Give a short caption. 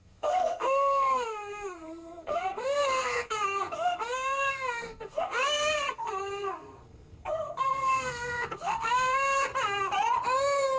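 Toddler girl crying, one cry after another, each rising and falling in pitch.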